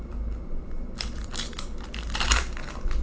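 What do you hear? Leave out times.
A hockey card pack wrapper being torn open and crumpled by hand.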